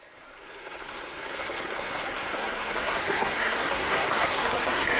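Ambience of flowing river water fading in from silence and growing steadily louder, a rushing, even sound with a few faint short high notes over it.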